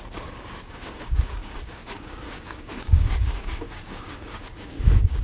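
Shop towel rubbing and scrubbing inside the steel Morse taper 3 bore of a lathe spindle, a faint rustle with small scrapes, and three dull low thumps about two seconds apart.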